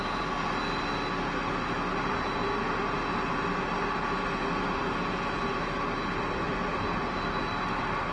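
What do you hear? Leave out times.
Steady machine drone with a constant low hum and a thin high whine over it, unchanging throughout.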